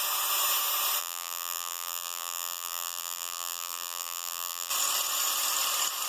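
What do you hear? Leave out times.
Angle grinder running at full speed with a steady high whine.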